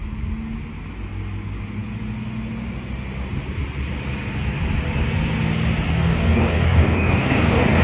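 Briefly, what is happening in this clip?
Arriva Alstom Coradia LINT 41 diesel multiple unit with its diesel engines working under power, puffing exhaust smoke as it pulls through the station.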